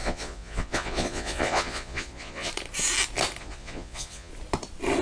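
Clear plastic shrink-wrap on a cardboard box crinkling and tearing as fingers pick at it: scattered small crackles, with a short rip about three seconds in.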